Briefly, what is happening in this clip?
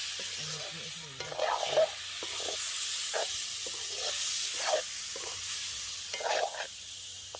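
Fish curry sizzling in a steel wok as liquid is poured in, with a metal spatula scraping and stirring against the pan in short strokes.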